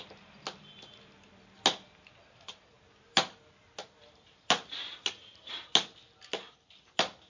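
Hammer blows on a flat sawmill drive belt's joint laid over a wooden block: sharp knocks, the loudest about every second and a half, with lighter taps between.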